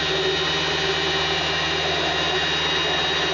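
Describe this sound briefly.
W6 Wertarbeit N1615 sewing machine's electric motor running at a steady speed to wind thread onto the bobbin: an even whine with a high tone over a low hum.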